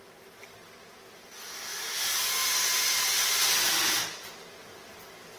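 Handheld power drill boring a hole into a white oak bullnose. It spins up about a second in, runs loud and steady for about two seconds, then stops abruptly. A couple of light clicks follow near the end.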